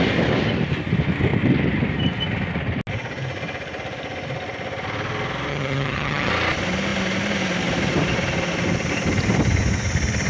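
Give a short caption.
Motorcycle engine running steadily as the bike is ridden along a road, with road and wind noise.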